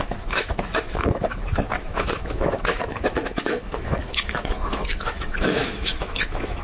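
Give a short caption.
Slurping of wide glass noodles from a spicy broth, with wet chewing: a dense run of small wet smacks and clicks, and a few louder slurps along the way.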